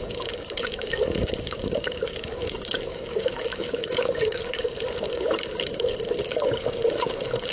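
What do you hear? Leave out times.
Water moving around a camera held underwater: a steady watery wash with many small clicks and crackles scattered through it.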